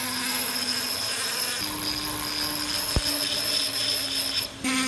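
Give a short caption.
Small rotary tool with a pink abrasive grinding stone grinding rust off a steel key, a steady motor whine with grinding hiss and a few brief breaks.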